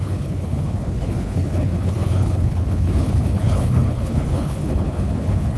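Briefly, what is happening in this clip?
Freight train cars rolling over a steel railroad bridge: a steady low rumble of wheels on rail.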